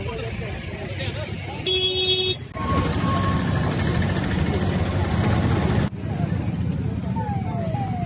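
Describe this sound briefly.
Roadside traffic noise with crowd voices.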